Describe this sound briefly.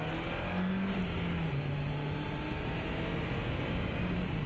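Motorcycle engine accelerating.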